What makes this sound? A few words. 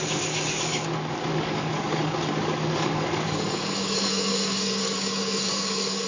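lathe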